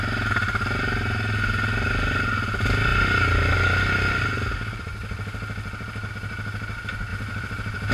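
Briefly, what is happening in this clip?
Quad bike engine running steadily at idle, with a couple of brief rises in revs.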